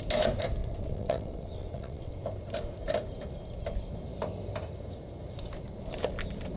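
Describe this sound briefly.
Irregular metallic clinks and clicks of hand tools and parts being worked on a Kohler engine, over a steady low background noise.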